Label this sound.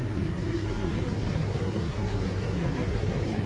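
truck engine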